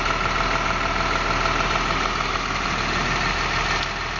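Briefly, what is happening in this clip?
Rear-mounted Caterpillar diesel engine of a 2007 Blue Bird All American school bus idling steadily.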